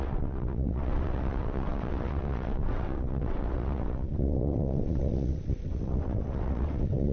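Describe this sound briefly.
Heavy wind buffeting on a GoPro's microphone while skiing downhill at about 27 km/h: a loud, steady rumble.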